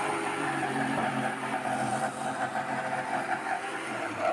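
Electric motor of a woodworking power tool running steadily and loud, a humming drone of several tones over a rough noise, easing off near the end.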